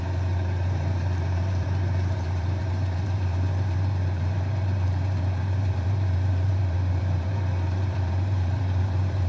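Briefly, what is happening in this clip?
Laverda Fiatagri 3650 combine harvester running steadily while harvesting wheat.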